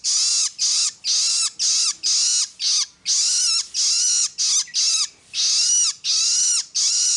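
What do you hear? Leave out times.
Juvenile long-tailed shrike (cendet) giving its begging call ('loloan'), a fledgling asking to be fed while gaping and fluttering its wings.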